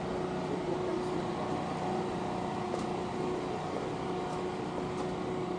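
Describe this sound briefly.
A motor or machine running steadily, giving a constant hum with a steady tone over a noisy rumble.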